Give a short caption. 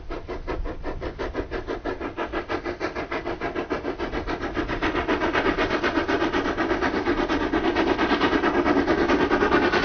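Lancashire & Yorkshire Railway Class 21 'Pug' 0-4-0 saddle tank steam locomotive passing under steam with a short goods train: a rapid, even exhaust beat that grows louder as it nears.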